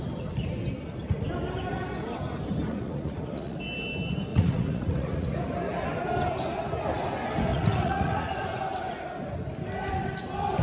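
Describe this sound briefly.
Volleyball play on a wooden sports-hall court: sharp thumps of the ball being hit, blocked and bounced on the floor, amid players' shouts and spectators chatting in a large, echoing hall.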